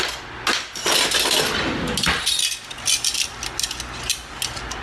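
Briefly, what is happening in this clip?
Kitchen tongs clicking and clattering against a glass mixing bowl as shredded hash browns are tossed.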